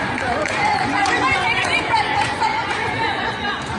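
Several voices chattering and calling out across a large, echoing gymnasium, overlapping one another, with a few short knocks.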